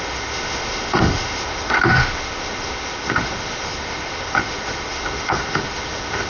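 Handling noise from a white cable being untangled: two louder knocks in the first half, then several fainter, scattered ticks.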